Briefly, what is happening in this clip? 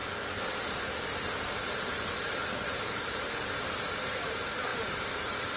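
Bissell PowerForce Compact bagless upright vacuum running steadily through its hose nozzle, a rush of air with a steady whine, as it sucks up popcorn.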